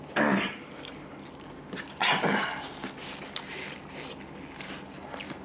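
Two short, loud calls about two seconds apart, over steady small clicking and smacking of people eating rice and curry by hand.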